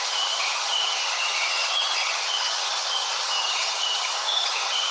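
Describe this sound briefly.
Wild forest birds calling.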